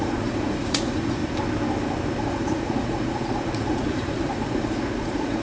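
Steady low room hum, with one sharp click about half a second in.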